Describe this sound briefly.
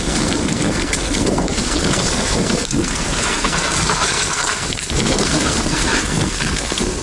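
Wind rushing over the microphone of a mountain bike's handlebar-mounted camera, mixed with the rumble and rattle of the bike rolling down a dirt trail.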